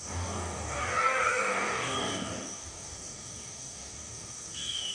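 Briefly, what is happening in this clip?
A steady high insect drone runs throughout.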